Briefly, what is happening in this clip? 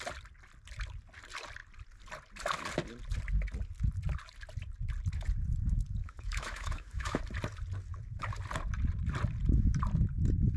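Water sloshing and trickling, with irregular small splashes and knocks as a mackerel is lifted out of the sea on a sabiki line and handled over a tub.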